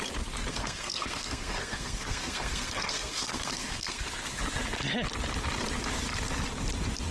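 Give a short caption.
Mountain bike ridden over a rough, rocky trail: tyres crunching and the bike rattling with constant clicks and clatter over a steady low rumble.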